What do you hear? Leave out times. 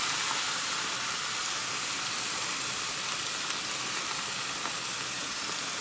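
Chopped spinach sizzling in hot oil in a steel kadhai over a gas flame. It is a steady frying hiss that eases slightly as it goes.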